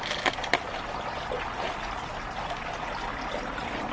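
Two light clicks of LECA clay balls against a glass jar as a plant is pressed down into them, within the first second, over a steady background hiss.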